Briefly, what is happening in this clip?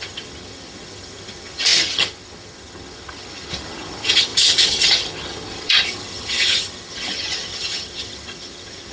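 A wooden bow shot: quiet handling of the bow and arrows.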